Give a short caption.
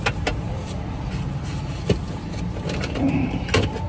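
Steady low hum inside a car cabin.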